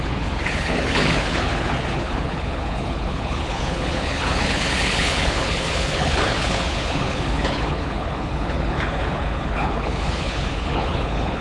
Charleroi, België - Scrap Metal Grapple
Crane grabbing scrap metal off of boat, into the factory hall